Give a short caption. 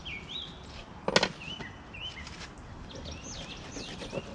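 Wild birds chirping and singing throughout.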